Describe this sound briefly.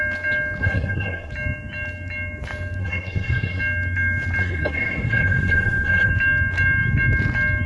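Railroad grade-crossing warning bell ringing steadily.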